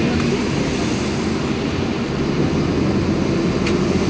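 A moving bus heard from inside the cabin: a steady engine drone with road and tyre noise.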